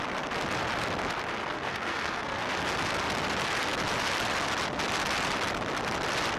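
Steady, loud wind rushing over the microphone of a camera mounted on a moving motorbike, with the bike's engine running underneath.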